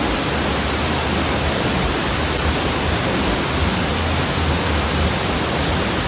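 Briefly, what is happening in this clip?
A steady, even hiss with a low rumble underneath that swells and fades.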